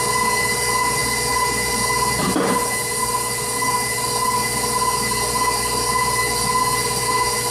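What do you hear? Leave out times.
Stand mixer motor running a flat beater through thick cake batter of butter, sugar and eggs.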